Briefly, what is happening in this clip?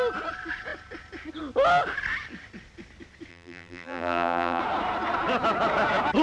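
Laughter in short repeated fits.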